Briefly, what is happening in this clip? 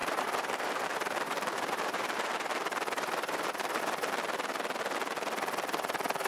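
Steady, loud rotor noise of an aircraft in flight, heard from on board.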